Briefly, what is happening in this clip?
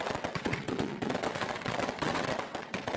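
A fireworks barrage of firecracker bangs: a dense, unbroken run of rapid bangs and crackling, with a few brief lulls.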